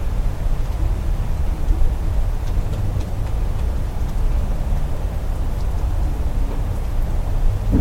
3 minute recording of my back garden recorded on a Yamaha Pocketrak
Solihull, UK, 13 August 2013, 12:00